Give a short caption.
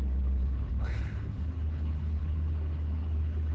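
A loud, steady low rumble.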